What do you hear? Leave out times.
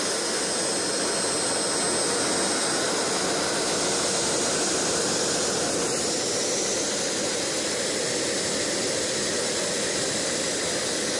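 Small PST Jets gas-turbine power generator (a miniature turboshaft engine driving an electric generator) running steadily: a loud, even jet rush with a thin high whine over it.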